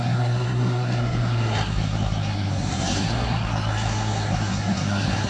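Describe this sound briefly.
Oliver farm tractor engine running steadily as the tractor is driven.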